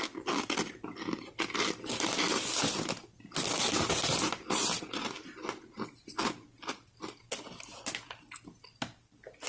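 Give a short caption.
A person biting into and chewing a puffy fried pork rind.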